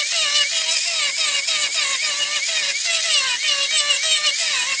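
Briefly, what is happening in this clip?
Power tools working the face of a black locust log slice flat.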